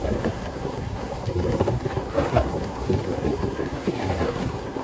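Choppy water slapping and sloshing against the hull of a small fishing boat in irregular surges, with wind buffeting the microphone.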